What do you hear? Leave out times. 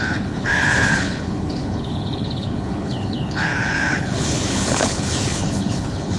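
A crow cawing repeatedly.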